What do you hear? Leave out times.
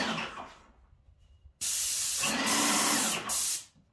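Wagner Control Pro 250R airless paint sprayer running while paint is sprayed onto block walls: its pump pulses rhythmically under the hiss of the spray.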